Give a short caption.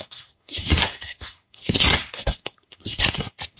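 Pages of a paper book being opened and turned one after another, each turn a short papery rustle.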